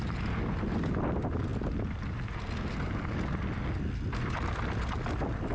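Mountain bike riding down a dusty trail: heavy wind buffeting on the microphone over the steady rumble of the tyres on loose dirt.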